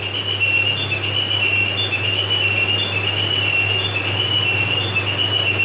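A steady low hum with a high, thin whine over it that wavers up and down in small steps throughout. Soft handling sounds come from wheat-flour dough being kneaded by hand.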